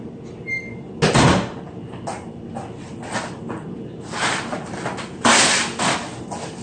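A door shuts with a single loud thump about a second in, then a plastic bag is pulled from a Glad box, the plastic and cardboard rustling and crinkling in short bursts.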